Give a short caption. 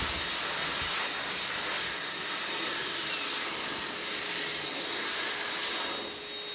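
Robus hot-air hand dryer blowing steadily, with a high motor whine over the rush of air.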